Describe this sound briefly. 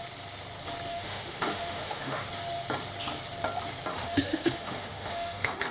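Perforated steel spatula stirring diced vegetables frying in a stainless steel kadai: frequent clinks and scrapes of metal on metal over a steady sizzle.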